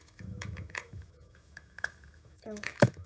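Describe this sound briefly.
Light plastic clicks and rattles as the pieces of a doll stand are handled and fitted together.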